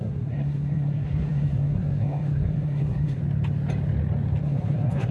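A steady low engine drone that grows a little louder. A few sharp knocks ring out over it.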